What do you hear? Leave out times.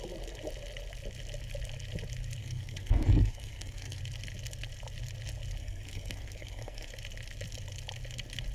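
Water sloshing and rushing against a camera held underwater, a muffled, steady wash.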